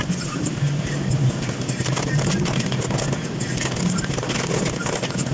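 Rain drops tapping irregularly on a car's roof and windshield, heard from inside the cabin over a low steady hum.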